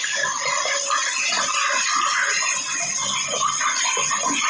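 Nuggets deep-frying in a pan of oil: a steady sizzle with many small crackles and pops, the oil foaming heavily.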